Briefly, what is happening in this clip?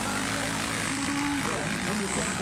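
Trail dirt bike engines revving up and down as the bikes race around a dirt track, their pitch rising and falling, with people's voices mixed in.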